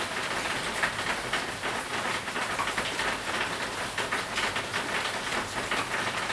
Rainy Day, Early morning, Frogs sound, at the Hostel, Sound of insects
Zoom H2n MS+XY
Nantou County, Puli Township, 桃米巷11-3號, 30 April 2015, 04:40